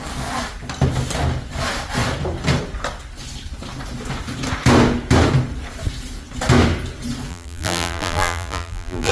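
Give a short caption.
Dishwashing at a metal sink: water running and splashing from a hose.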